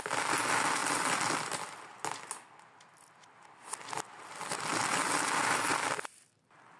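Handfuls of small plastic beads and toy pieces clattering across a hard floor, three times. The clatter is played backwards, so each burst swells and then cuts off suddenly instead of dying away.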